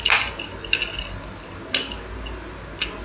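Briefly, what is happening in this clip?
Octopus Simple Dimple pop hex fidget spinner being handled: irregular sharp clicks and pops as its dimples are pressed and the toy is turned over.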